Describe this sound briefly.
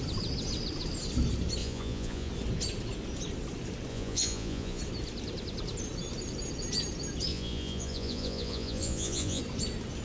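Songbirds chirping and trilling over a steady low rumble of rain and distant thunder.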